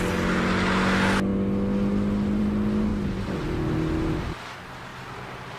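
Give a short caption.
Hyundai Veloster N's 2.0-litre turbocharged four-cylinder engines running as the cars lap a race track, heard first from the trackside.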